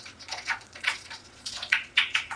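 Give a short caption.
Battered trout nuggets frying in shallow oil in a pan, the oil crackling and popping irregularly as more pieces are laid in.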